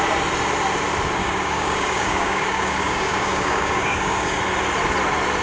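Steady engine noise from diesel earthmoving machines working on a road embankment, with no clear change or separate event.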